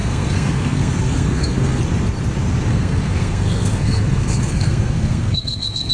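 Road traffic: motor scooter and car engines running as they drive over a railway level crossing. Near the end a brief high, rapidly pulsing trill sounds for about a second.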